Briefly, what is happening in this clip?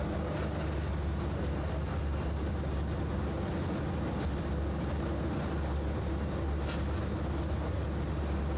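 Small forest-railway diesel locomotive engine running under way, heard loud from inside its cab.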